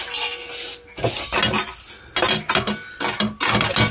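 Metal kitchen trays and utensils clinking and knocking as they are handled: a run of sharp, uneven clinks starting about a second in.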